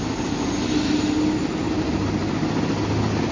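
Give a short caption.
Airbus H125 helicopter running on the ground, main rotor turning, ahead of take-off.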